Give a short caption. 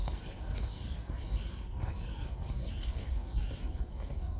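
Insects singing in a steady chorus, one unbroken high-pitched buzz with a low rumble beneath it.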